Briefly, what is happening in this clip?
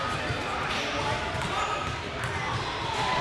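Youth basketball game in a gymnasium: a basketball bouncing on the hardwood court amid voices of players and spectators, echoing in the large hall.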